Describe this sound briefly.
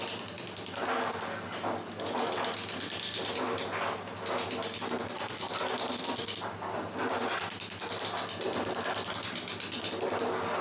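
Carver's dummy mallet tapping a hand chisel into a sandstone scroll in rapid, steady light blows, over a steady low hum.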